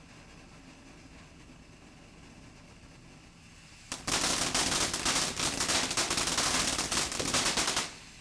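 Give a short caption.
Ground fountain firework going off.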